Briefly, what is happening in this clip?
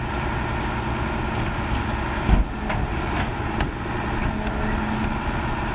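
Crane Carrier garbage truck's diesel engine idling steadily, with a few short knocks and clunks as carts are tipped into the Leach rear-load hopper.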